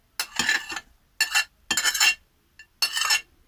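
A metal utensil scraping and tapping diced tomatoes off a china plate into a glass bowl, in about six short scrapes and clinks.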